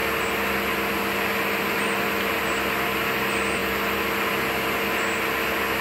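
Steady electrical hum with a constant hiss, unchanging throughout, with no distinct events.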